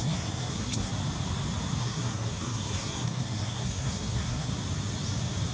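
Steady outdoor background noise, a low rumble under a constant hiss, with a few faint short high chirps and a click about half a second in.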